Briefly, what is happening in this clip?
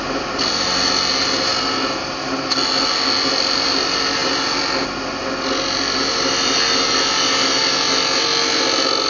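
A beading and parting tool cuts a bead into a spindle spinning on a wood lathe, giving a continuous hissing, scraping cut.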